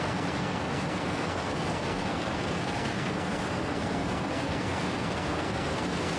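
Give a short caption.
Several vintage Massey-Harris 21 combine harvesters at work in wheat: their engines and threshing gear run together as one steady mechanical drone with a low hum under a broad hiss.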